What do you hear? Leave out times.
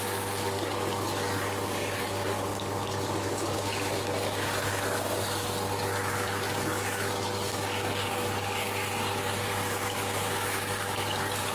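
Handheld shower head spraying water through a small dog's coat in a grooming bath, rinsing out conditioner: a steady hiss of running water with a low steady hum beneath it.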